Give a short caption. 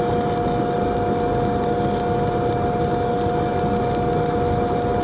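Stick (SMAW) welding arc from a 7018 electrode burning steadily along a horizontal groove joint as the rod is weaved up and down: a loud, even hiss, with a steady two-note hum underneath.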